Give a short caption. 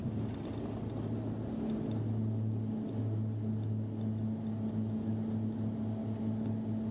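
Saab 2000 turboprop heard from inside the cabin during its take-off run and lift-off.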